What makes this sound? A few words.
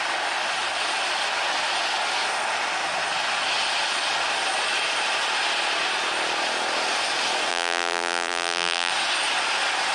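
aircraft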